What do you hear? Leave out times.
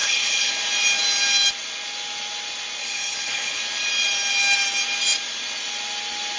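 Router table running, its spinning bit cutting along the edges of thin wooden strips fed past by hand to mimic tongue and groove.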